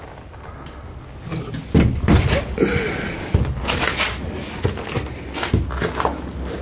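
Footsteps scuffing and crunching on a debris-covered concrete floor, irregular and uneven, starting about one and a half seconds in after a quiet start.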